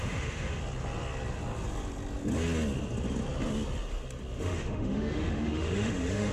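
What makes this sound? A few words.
dirt bike engine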